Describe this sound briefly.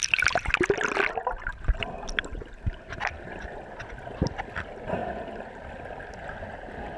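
Sea water heard through a GoPro Hero3+ Black's waterproof housing.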